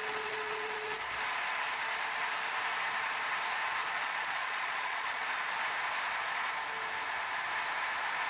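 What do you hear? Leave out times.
Desktop CNC (MPCNC) milling 6061 aluminium with a single-flute end mill: the spindle runs at full speed with a steady high whine over the constant chatter of the cutter chipping metal.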